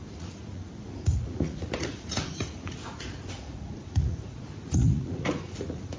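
Pieces of raw meat dropped by hand into a stainless steel bowl: three soft thuds, the loudest about four and a half seconds in, with small clicks and rustles of handling between.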